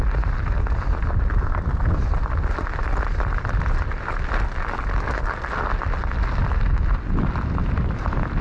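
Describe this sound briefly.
Wind buffeting the microphone in a steady low rumble, with scattered crackling clicks throughout.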